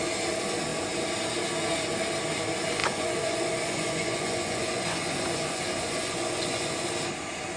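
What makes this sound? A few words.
background noise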